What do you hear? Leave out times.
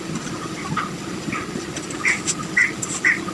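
Whiteboard marker squeaking faintly against the board in short strokes as figures are written.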